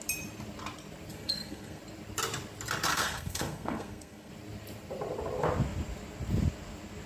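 Sounds of people eating: chopsticks and porcelain bowls clicking and knocking, with sipping from a bowl and chewing between the clicks.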